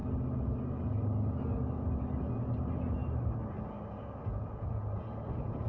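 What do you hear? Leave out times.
Steady road and engine rumble of a car heard from inside the cabin while driving.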